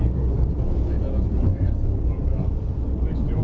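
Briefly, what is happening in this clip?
Steady low rumble of a moving passenger train, heard from inside the coach, with people talking in the background.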